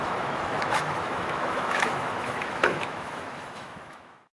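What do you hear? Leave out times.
Steady rushing wind noise on the microphone.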